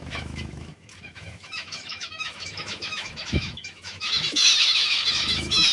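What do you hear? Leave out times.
Small caged finches chirping and calling.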